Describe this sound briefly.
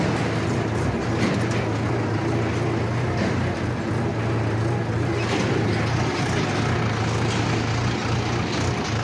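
Mahindra 585 XP Plus tractor's four-cylinder diesel engine running steadily under way, heard from the driver's seat.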